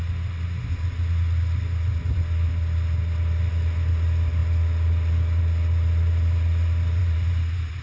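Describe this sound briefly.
Car driving at road speed, heard through a camera mounted on the outside of the body: a loud, steady low rumble of wind on the microphone and road noise, with a faint engine hum.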